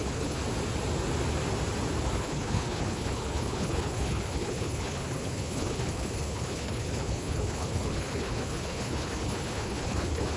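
Rearguard Falls on the Fraser River: a huge volume of whitewater pouring over the falls, a loud, steady rushing noise that stops abruptly just before the end.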